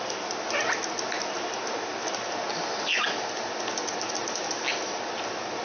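Budgerigar's claws ticking and pattering on a wooden tabletop as it walks about, with a few short chirps; the loudest is a quick falling chirp about three seconds in.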